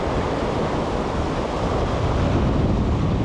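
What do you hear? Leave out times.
Wind buffeting the microphone over the steady wash of waves on the jetty, an even rushing noise throughout.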